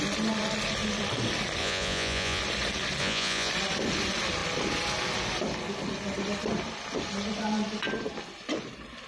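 Onions and seasoning sizzling in hot oil in a metal pot as they are stirred with a spoon. The spoon clinks sharply against the pot a few times in the second half, and the sizzle dies down near the end.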